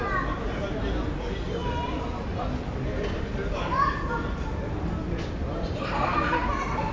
Ernst-Reuter-Platz, Monheim am Rhein, Deutschland - Monheim am Rhein - Ernst Reuter Platz - in front of Golden Hans
At the Ernst Reuter Platz in Monheim am Rhein in front of the location "Goldener Hans" - the sound of people talking while sitting in front of two turkish restaurants - cars passing by - in the distance child voices
soundmap nrw - topographic field recordings and social ambiences